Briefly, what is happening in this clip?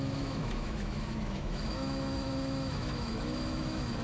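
Ford Escort Mk2's Cosworth BDG twin-cam four-cylinder rally engine under hard acceleration, heard from inside the car: its pitch climbs in each gear and drops sharply at each of several upshifts, over steady road noise from the gravel.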